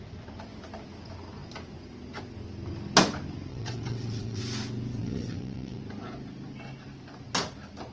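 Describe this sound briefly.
Hard plastic knocks and clicks from handling a flat-screen TV's plastic back cover and stand.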